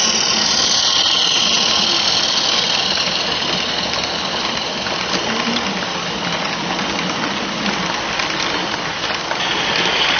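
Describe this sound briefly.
OO gauge model diesel locomotives running, their DCC sound decoders playing diesel engine sound through small onboard speakers, mixed with the hiss of model wheels and motors on the track.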